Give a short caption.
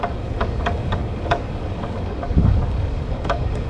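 Bicycle riding over stone pavers, heard from a mount on the bike: a steady low rumble of wind and rolling on the microphone, with frequent light clicks and rattles.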